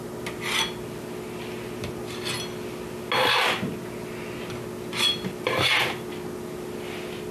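Spatula scraping along the parchment on a sheet pan as it slides under baked cookies, in about five short strokes, the loudest about three seconds in.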